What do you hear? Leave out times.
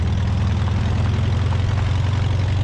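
A 1968 VW Baja Bug's air-cooled flat-four engine running while the car is driven. Its note climbs gradually as the revs rise.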